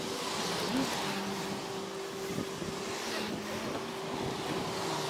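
Road traffic: cars passing, swelling and fading twice over a steady engine hum.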